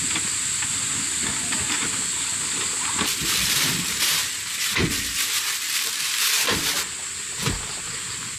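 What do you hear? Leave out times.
Scattered clicks, knocks and rustles as folding camp-table panels and bedding are handled, over a steady high hiss.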